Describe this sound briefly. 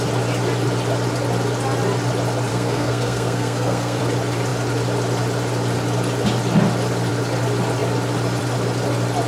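Aquarium filter pump running steadily: a constant low hum with water trickling and splashing over it, and two brief knocks.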